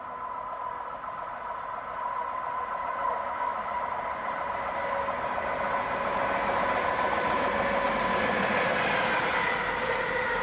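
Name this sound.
freight train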